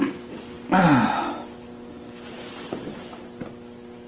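A man lets out a loud sigh about half a second in, his voice falling in pitch, followed by quieter breathing. Light clicks from metal parts being handled and a steady low hum run underneath.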